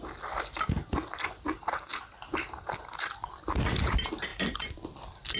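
Close-miked chewing and eating: irregular wet mouth clicks and smacks from someone eating a mouthful of pancit bihon rice noodles, with a fuller chewing sound about four seconds in.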